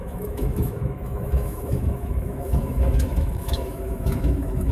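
Road and engine noise inside a moving car on a highway: a continuous low rumble.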